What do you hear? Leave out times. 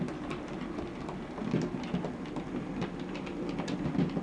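Hornby K1 OO gauge model steam locomotive running slowly on the layout track.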